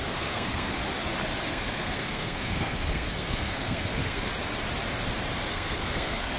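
Kapuzbaşı waterfall: many cascades of water pouring down a cliff face onto rocks, a steady, unbroken rush of falling water.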